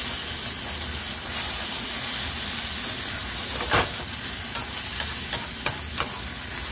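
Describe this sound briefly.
Scrambled eggs and chopped vegetables sizzling steadily in a nonstick frying pan while a plastic slotted spatula stirs and scrapes through them. Scattered sharp taps of the spatula against the pan break in.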